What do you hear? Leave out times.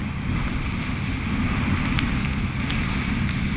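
Wind buffeting the microphone and choppy water splashing against an inflatable boat's hull as it motors along.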